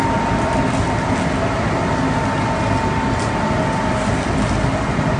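Meitetsu 3500 series electric train running, heard from inside the passenger car: a steady rumble of wheels on rail, with a thin steady tone above it.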